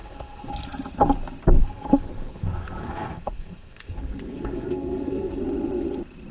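Scuba diver breathing underwater through a regulator: two sharp knocks a little over half a second in, a short hissing inhale, then a long stream of exhaled bubbles, a brief pause, and another exhale.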